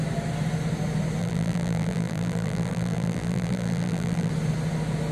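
A steady low mechanical hum, even and unchanging, with a faint hiss over it.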